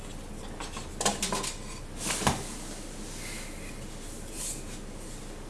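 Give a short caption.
Room tone with a steady low hum, broken by a few scattered soft clicks and rustles.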